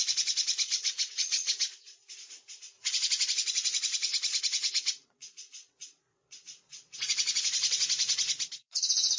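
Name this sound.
songbird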